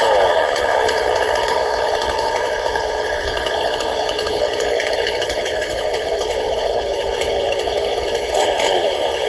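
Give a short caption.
Gas chainsaw running at idle.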